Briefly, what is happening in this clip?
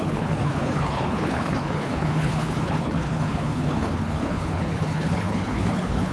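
Steady city street traffic noise, a continuous low rumble of passing road vehicles.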